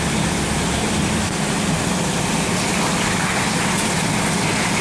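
Bus engine idling: a steady low drone under an even hiss.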